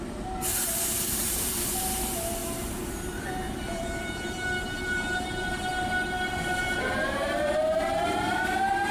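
Hankyu 8000 series electric train's Toshiba GTO-thyristor VVVF inverter starting up: a burst of air hiss about half a second in, then a steady whine that breaks into a stack of rising tones about six and a half seconds in as the train pulls away and accelerates. A faint two-note tone alternates in the background through the first half.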